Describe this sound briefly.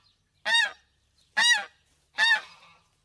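Animal calls.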